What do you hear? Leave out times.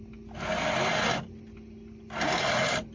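ATV winch drum free-spooling with its clutch pulled out, the cable drawn off by hand in about eight pulls, each pull a short whirring rush from the spinning drum; a few light clicks follow.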